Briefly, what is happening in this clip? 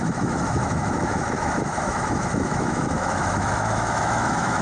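The Cummins six-cylinder diesel engine of a 1977 International Transtar grain truck running.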